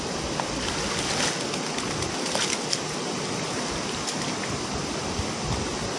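Shallow river water running over a rock shelf, with wind rumbling on the microphone and a few light splashes from wading feet.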